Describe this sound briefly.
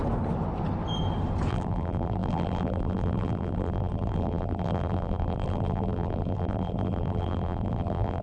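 A boat's motor running steadily with a low, even hum.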